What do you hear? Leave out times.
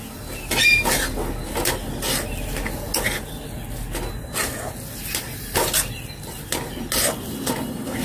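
Metal spatula scraping and clinking against a metal karai, stirring crumbly chhana mixed with powdered milk in irregular strokes.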